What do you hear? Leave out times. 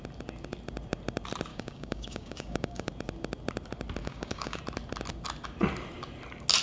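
Close-miked chewing of fast food, with a rapid run of small wet clicks and crackles.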